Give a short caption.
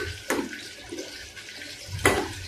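Curry leaves sizzling and crackling as they fry in hot oil in a stainless steel kadai: a steady hiss broken by many sharp pops. A steel spoon stirs and clinks against the pan now and then.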